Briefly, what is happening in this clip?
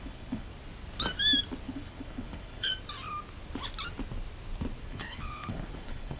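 Kittens play-fighting, giving short, high-pitched, wavering mews about half a dozen times.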